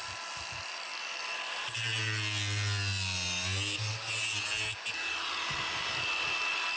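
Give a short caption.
Cordless angle grinder running against cured fiberglass, cutting away excess cloth and resin from the edge of a shell.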